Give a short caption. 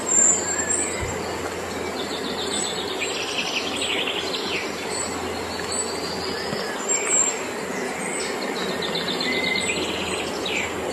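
Countryside ambience: many small birds chirping and calling over a steady background hiss.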